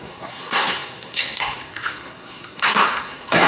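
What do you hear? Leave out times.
An egg being cracked on a ceramic bowl and dropped in: a few sharp knocks and clinks of shell against the bowl.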